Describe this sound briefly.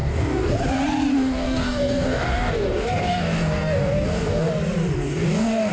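Small drone's electric motors and propellers whining from the camera on board.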